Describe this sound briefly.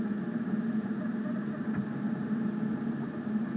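Rostock delta 3D printer running a print: its stepper motors and fans hum steadily as the print head traces the thin walls.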